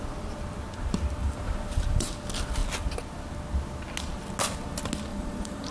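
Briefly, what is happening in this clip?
Oranges being juggled: a few sharp smacks.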